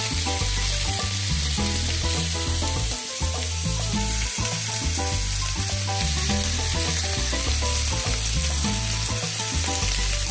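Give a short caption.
Bacon strips and halved garlic cloves sizzling steadily on a ridged grill pan over maximum heat.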